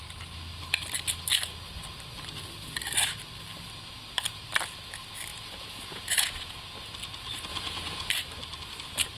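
Gloved hands sweeping and pushing loose soil across the face of a flat stone grave marker, believed to be marble, in short, irregular scraping strokes.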